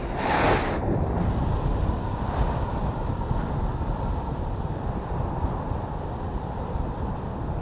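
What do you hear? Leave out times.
Airflow rushing over an action camera's microphone in paraglider flight.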